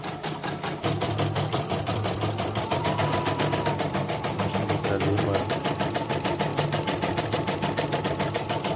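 Portable embroidery machine stitching at speed, a rapid steady clatter of needle strokes that steps up a little about half a second in. It is a test run after a new bobbin case and thread tension assembly were fitted to cure a thread-break sensor error.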